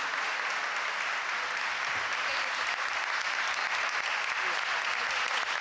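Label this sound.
applause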